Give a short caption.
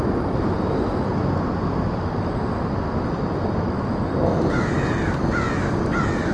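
A bird calling over a steady outdoor background hiss.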